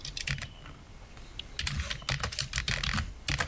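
Typing on a computer keyboard: a few keystrokes, a pause of about a second, then a quicker run of keys.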